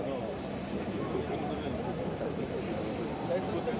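Dräger handheld breathalyzer sounding a steady high-pitched beep while a driver blows into its mouthpiece. The tone starts just after the beginning and holds without a break, signalling that the breath sample is still being taken.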